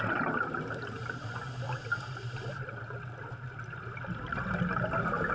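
Underwater bubbling and gurgling: streams of air bubbles rising through water.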